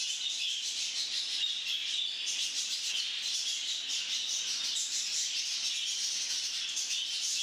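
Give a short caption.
A colony of budgerigars chattering and chirping in a dense, continuous warble.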